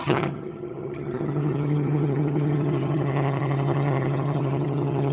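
Cold start of an Infiniti G37's 3.7-litre V6 through its modified exhaust. The engine catches with a sharp burst in the first half-second, then settles into a steady high idle from about one and a half seconds in.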